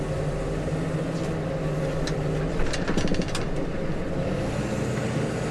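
Case Maxxum 150 tractor's diesel engine running steadily, heard inside the cab, with a burst of rattling knocks about halfway through as the tractor and raised plough go over the bumpy, rutted headland.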